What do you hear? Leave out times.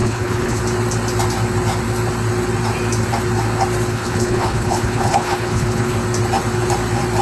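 Felt-tip marker scratching and tapping on paper in short strokes as numbers and signs are written, over a steady electrical hum.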